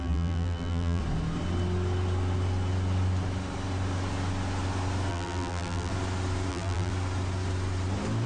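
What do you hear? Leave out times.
Motorboat engine, warmed up, opened up to full throttle.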